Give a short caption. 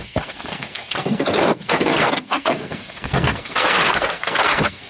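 A 1974 Dodge Challenger's heavy steel door being unbolted and worked off its hinges: irregular metal clanks, knocks and rattles.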